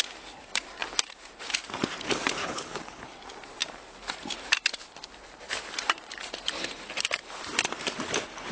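Camping gear being handled and packed by hand: irregular rustling and crinkling with many sharp clicks and ticks.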